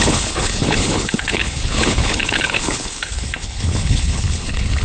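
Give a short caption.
Orbea Rise e-mountain bike riding a rough trail: tyres crunching over gravel and stones, with a constant scatter of clicks and rattles from the bike and a low wind rumble on the camera microphone.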